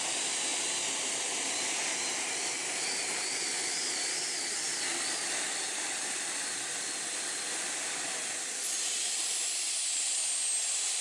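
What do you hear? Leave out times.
Gas-turbine-powered mini unlimited pulling tractor running at full power under load through a pull.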